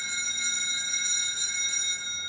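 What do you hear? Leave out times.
Altar bells (sanctus bells) shaken repeatedly at the elevation during Mass.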